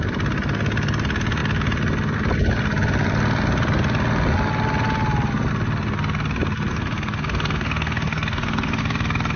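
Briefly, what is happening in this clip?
ZT120 two-wheel walking tractor's single-cylinder diesel engine chugging steadily while it hauls a loaded trailer through mud.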